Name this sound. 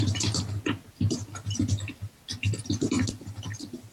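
clicks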